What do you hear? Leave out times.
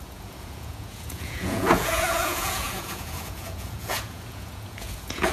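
Plastic squeegee scraping textile screen-printing ink across the mesh of a silk screen in the flood stroke that coats the screen before printing.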